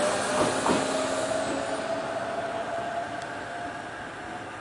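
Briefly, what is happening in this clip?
Tobu 100 series 'Spacia' limited express electric train accelerating away from a station. Its motor whine rises slowly in pitch while the running noise fades as it pulls off into the distance.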